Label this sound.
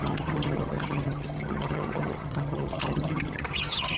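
boat motor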